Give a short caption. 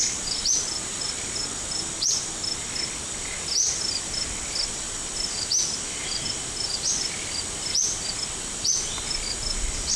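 Insect chorus.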